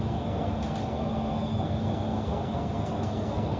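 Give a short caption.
Kawasaki C151 metro train with permanent-magnet synchronous traction motors running along the line, heard on board.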